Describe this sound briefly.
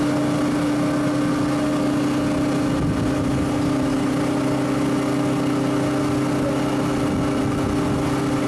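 Industrial machinery running steadily: a constant hum carried by one strong steady tone, with fainter tones above it and an even rush of noise underneath.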